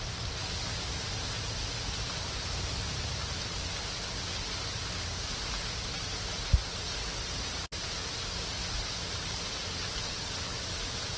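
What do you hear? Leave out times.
Steady, even rushing-water hiss from the pond's spray fountain.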